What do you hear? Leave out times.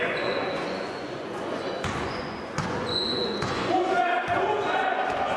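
A basketball being dribbled on a gym floor, with short impacts, over the voices of players and spectators, all echoing in a large sports hall.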